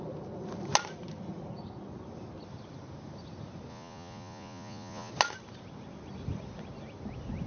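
Two sharp cracks of a softball bat hitting the ball off a batting tee, about four and a half seconds apart, over quiet outdoor background.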